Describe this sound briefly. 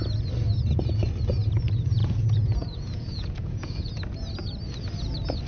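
Baby chicks peeping continuously: many short, high cheeps, each falling in pitch.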